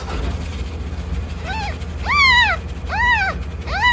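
Newborn kitten mewing: four short high cries, each rising then falling in pitch, starting a little before halfway in.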